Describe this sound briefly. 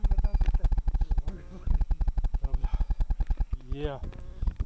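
Handling noise from a camera carried against jacket fabric: a rapid, rough rattle of rubbing and knocking on the microphone.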